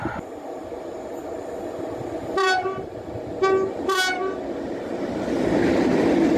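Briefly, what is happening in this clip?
An EP08 electric locomotive-hauled train passing at speed.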